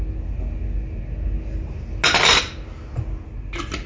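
A brief clatter of kitchen containers being handled and set down about two seconds in, followed by a few light knocks near the end, as a small plastic measuring cup and a liqueur bottle are put down and picked up.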